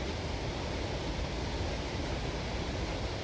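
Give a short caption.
Steady rushing of a nearby waterfall: an even, unbroken wash of water noise.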